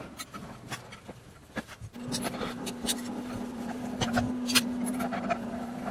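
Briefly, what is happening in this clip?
Hand assembly of blackened steel belt-grinder parts: light clicks and scrapes as the parts are handled and socket-head screws are turned in with a hex key. A faint steady hum runs under it in stretches.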